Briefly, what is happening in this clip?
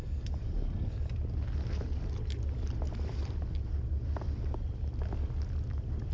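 Small fishing boat's engine idling with a steady low rumble, wind buffeting the microphone, and scattered small knocks.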